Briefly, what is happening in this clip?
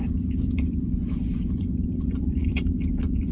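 A man chewing a mouthful of cheeseburger, many small soft clicks of chewing over a steady low hum.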